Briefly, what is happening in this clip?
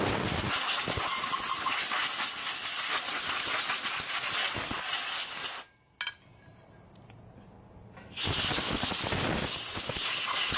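A few metallic clinks from the aluminum clutch parts being handled.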